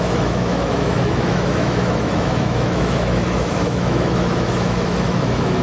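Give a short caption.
A steady mechanical drone with a low hum.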